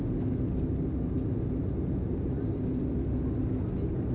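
Sukhoi Superjet 100 airliner cabin noise: a steady, loud rumble of its turbofan engines and airflow, with a constant low hum running through it.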